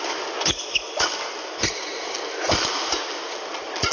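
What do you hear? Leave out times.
Badminton rackets striking a shuttlecock in a singles rally.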